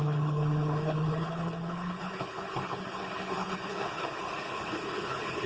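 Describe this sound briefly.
Countertop blender running, blending chunks of pineapple, melon and ice in juice.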